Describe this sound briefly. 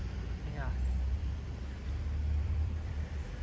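Street traffic rumbling past, mixed with wind buffeting the microphone.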